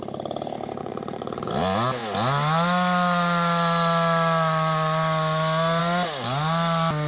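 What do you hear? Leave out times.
Two-stroke chainsaw cutting into the trunk of a sonokeling (Indian rosewood) tree at high revs, the engine note dipping briefly between surges.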